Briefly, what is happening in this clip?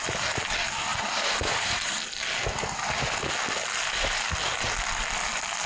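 Footsteps crunching through fresh snow at a steady walking pace, each step a short crunch with a soft low thud.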